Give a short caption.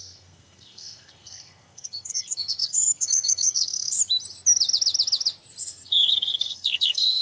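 Songbirds singing.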